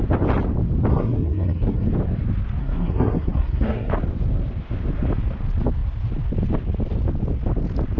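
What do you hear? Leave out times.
Wind buffeting the microphone: a loud, steady low rumble broken by irregular gusts.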